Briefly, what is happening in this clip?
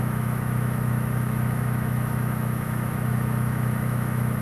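A truck engine idling steadily with a low, even hum.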